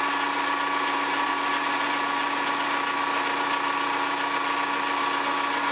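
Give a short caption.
South Bend metal lathe running steadily, its spindle and chuck spinning a drill bit, with a constant mechanical whine.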